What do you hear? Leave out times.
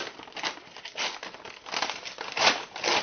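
Kraft-paper gift bag crinkling and rustling in irregular bursts as it is opened and rummaged through by hand.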